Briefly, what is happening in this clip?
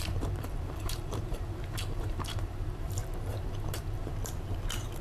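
A person chewing and biting food, with frequent irregular crunches and mouth clicks.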